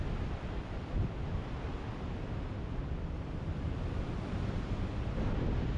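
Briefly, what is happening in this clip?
Hurricane-force eyewall wind blowing hard and without a break, buffeting the microphone.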